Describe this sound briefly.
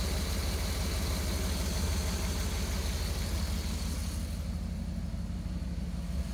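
1969 Chevrolet Corvette's 427 cubic-inch big-block V8 starting up and settling into a steady idle.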